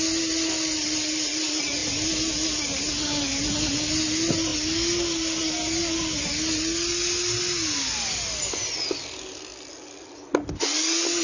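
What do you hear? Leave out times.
Corded electric angle grinder working rusty iron on an old trolley, its motor pitch dipping and recovering as it is pressed into the metal.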